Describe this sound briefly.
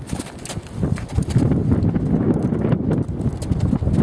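Hoofbeats of a horse cantering on turf and jumping a bank, with heavy wind buffeting the microphone throughout.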